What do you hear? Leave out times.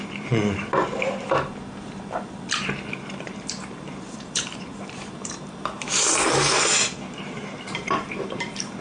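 A person slurping thick curry-sauced Chinese-style noodles.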